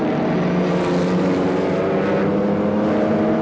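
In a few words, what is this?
race car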